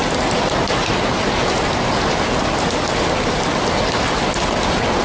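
Steady rain falling: an even hiss with scattered sharp ticks of single drops hitting.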